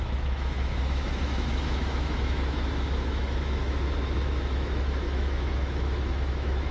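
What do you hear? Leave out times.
Heavy diesel dump truck engines idling and running, a deep steady rumble.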